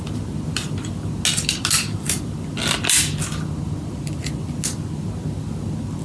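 Sharp clicks and snaps from handling craft materials close to the microphone: a quick run of them about one and a half to three and a half seconds in, the loudest near the middle, and one more a little later, over a steady low hum.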